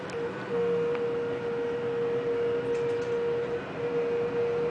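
Detroit People Mover car running along its elevated track, heard from inside the car: a steady electric whine over rolling noise, from its linear induction motor drive.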